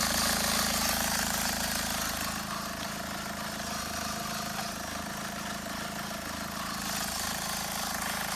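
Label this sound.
diesel engine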